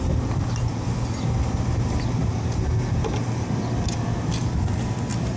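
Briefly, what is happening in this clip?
Outdoor background noise.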